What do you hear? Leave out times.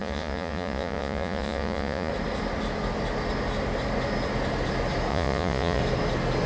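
Parked EMD diesel locomotives (F-units and an SD50-2) idling: a steady low diesel hum with held low tones, growing gradually louder.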